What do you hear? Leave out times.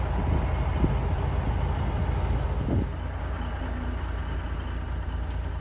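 Diesel farm engines running steadily as a tractor and grain cart unload wheat into a semi grain trailer.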